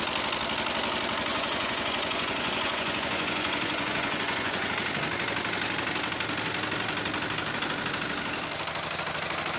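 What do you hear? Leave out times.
Two-wheel hand tractor's single-cylinder diesel engine running steadily as it pulls a trailer.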